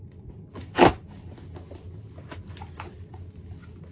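Cardboard shipping box being opened by hand: one loud sharp tear about a second in, then scattered small crackles and rustles of cardboard and packing.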